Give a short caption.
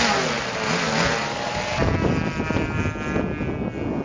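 Radio-controlled model aeroplane's engine and propeller in flight, its pitch repeatedly rising and falling as the plane manoeuvres and passes overhead.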